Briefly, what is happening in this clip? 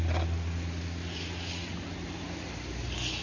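Motor vehicle engine rumble that swells and fades several times.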